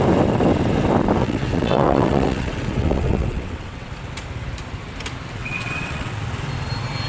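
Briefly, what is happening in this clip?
Riding motorbike's engine and wind rumbling on the microphone in road traffic, with other motorbikes passing.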